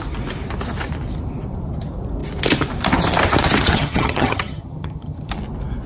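Paper instruction sheets rustling and crackling as they are handled and their pages turned, with a burst of crackly rustling lasting about two seconds midway and a few single clicks of paper either side.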